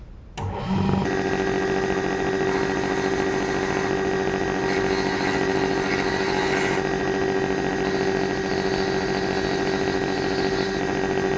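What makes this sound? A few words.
wood lathe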